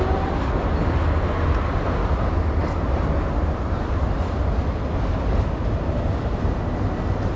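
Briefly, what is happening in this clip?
Street traffic at a tram stop, with electric trams running.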